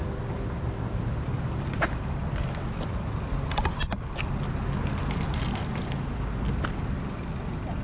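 Mountain bike rolling over pavement, heard from the moving bike: a steady low rumble of tyres and wind on the microphone. A few sharp clicks and rattles from the bike come through, most of them about three and a half seconds in.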